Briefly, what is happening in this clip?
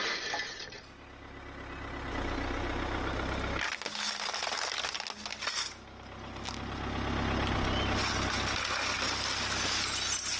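A car tyre rolling over a plastic wall clock, crushing it: the glass face cracks and shatters and the plastic rim snaps, in several takes. Through the latter part there is a steadier running sound from the car.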